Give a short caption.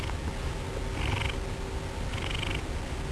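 Tabby cat purring close to the microphone.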